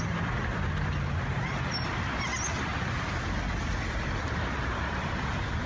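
Narrowboat's diesel engine running slowly, a steady low drone, with a few short high squeaks near the start and again about two seconds in.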